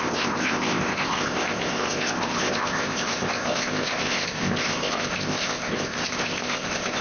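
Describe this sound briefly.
Heavy hail pelting down: a loud, steady clatter of countless hailstones striking the ground and surfaces, with no let-up.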